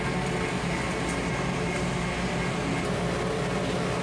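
Steady low mechanical hum with an even hiss beneath it, the background drone of running appliances or ventilation.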